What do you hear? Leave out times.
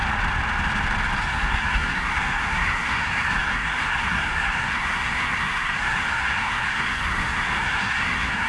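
Wind rushing over a skydiving camera's microphone during freefall.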